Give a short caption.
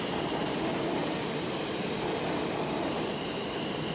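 R160 subway train on the far track of an underground station, its wheels rumbling over the rails with thin high wheel squeals coming and going.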